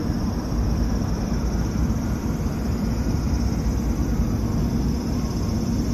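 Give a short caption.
Steady dusk ambience: insects trilling continuously, high-pitched, over a constant low hum and rumble.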